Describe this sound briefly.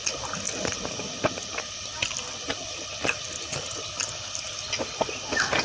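Close-miked mouth sounds of a person eating rice and cooked leafy greens by hand: irregular wet chewing clicks and lip smacks.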